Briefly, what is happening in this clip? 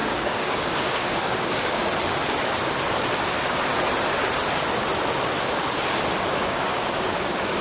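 Waterfall pouring into a bathing pool, a steady rush of falling water.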